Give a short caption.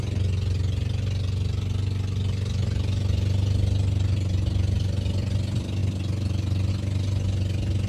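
Engine running steadily at constant speed, a strong low hum that stays unchanged throughout.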